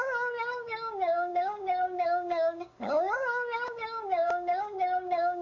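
Long-haired cat yowling: two long calls, each rising in pitch at the start and then held for nearly three seconds.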